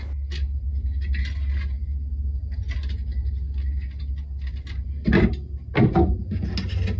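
Handling noise of a computer motherboard being slid forward off its metal mounting plate and lifted away: soft scrapes and rustles, two louder knocks a little past the middle, and a couple of sharp clicks near the end.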